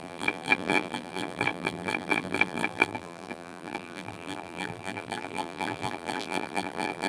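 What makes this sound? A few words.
stove pump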